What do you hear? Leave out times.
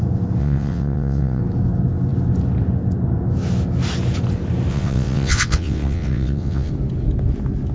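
Small boat outboard motor idling steadily, a low even drone.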